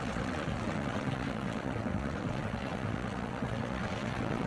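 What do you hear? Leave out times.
Low steady drone of a passing pusher tug's diesel engine under wind rushing on the microphone, with the sea's wash.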